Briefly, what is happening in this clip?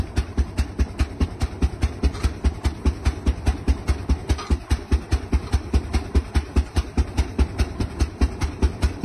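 1912 Rumely OilPull Type E 30-60 tractor's slow two-cylinder engine running after start-up.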